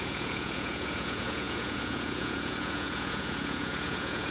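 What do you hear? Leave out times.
Eicher 485 tractor's three-cylinder diesel engine running steadily under load, driving a hopper thresher whose drum and fans whir continuously as it threshes.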